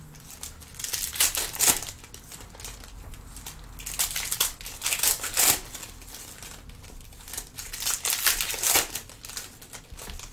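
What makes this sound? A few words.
card pack wrapper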